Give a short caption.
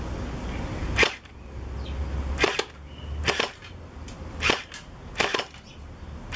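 Gel-ball blaster firing single shots one after another.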